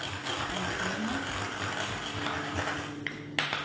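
Saffron threads being ground with a pinch of sugar in a small mortar and pestle: a steady grinding rasp, with a sharp knock near the end.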